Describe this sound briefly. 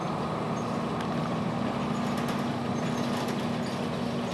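Inside a 2002 Blue Bird CS transit bus under way: its Cummins ISC inline-six diesel and Allison B400R automatic transmission drone steadily over road noise, with a steady tone that comes and goes.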